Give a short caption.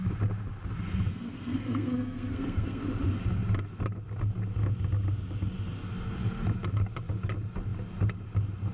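Stand-up jet ski's engine running at speed through turns, a steady low drone that wavers with the throttle. Water spray hisses and slaps against the hull throughout.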